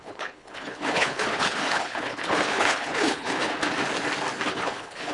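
Crinkly rustling and crackling of a shopping bag and paper wrapping being rummaged through, starting softly and getting denser and louder about a second in.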